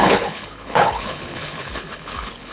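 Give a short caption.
Cardboard box and plastic bag being handled while unpacking.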